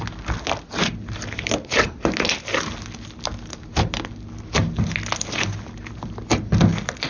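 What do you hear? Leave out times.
Hands squeezing, stretching and folding glossy slime.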